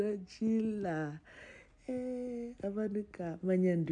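A single voice singing, some notes held steady for about half a second.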